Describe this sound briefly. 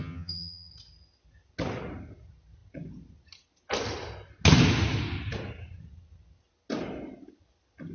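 A basketball thumping about a dozen times at irregular intervals as it bounces on the hardwood court, is caught, and strikes the backboard and rim. Each hit rings out in a long echo off the large gym's walls.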